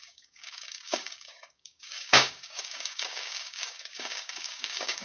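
Plastic packaging rustling and crinkling as it is handled and cut open with scissors, with one sharp, loud snap a little over two seconds in.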